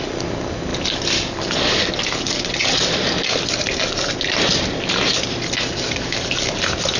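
Great Dane licking a small kitten: irregular wet smacks and laps of the tongue.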